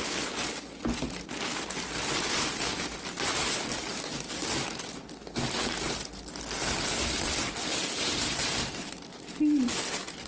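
Plastic poly mailer bag and bubble-wrapped packages crinkling and rustling as they are pulled out and handled, with a few sharp crackles. A brief pitched sound comes near the end.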